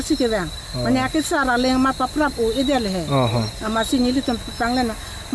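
Crickets chirring in one steady high-pitched trill, underneath a woman talking.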